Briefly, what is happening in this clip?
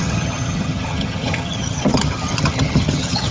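Low steady hum of a car creeping along slowly, heard from inside the cabin.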